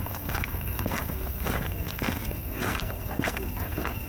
R. do Monte da Poça, Portugal - sound walking the dog
Braga, Portugal, 10 August, ~22:00